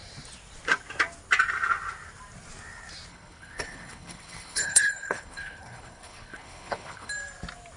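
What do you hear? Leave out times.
Scattered knocks and clicks around a Holstein Friesian cow standing on concrete.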